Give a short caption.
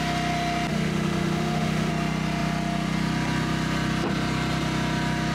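Boat engine and hydraulic line hauler running steadily while a halibut longline is hauled aboard.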